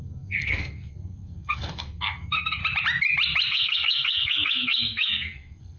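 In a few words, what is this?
bulbul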